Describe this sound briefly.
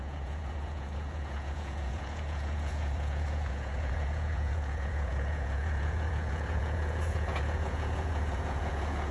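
Heavy truck engine idling steadily with a deep hum.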